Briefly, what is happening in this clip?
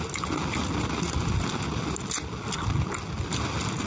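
Close-miked wet chewing and lip-smacking of a man eating chicken curry with khichuri by hand, with many short sharp clicks and a few low thuds.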